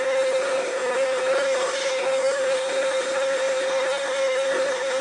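A paint spray gun spraying varnish, with a steady rush of air and one steady whine from its air supply.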